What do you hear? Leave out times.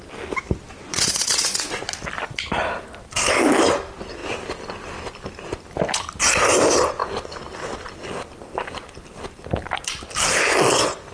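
Bites into juicy watermelon slices.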